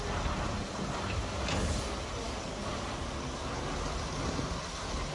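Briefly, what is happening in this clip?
Heavy diesel earthmoving machinery, dump trucks and a bulldozer, running steadily.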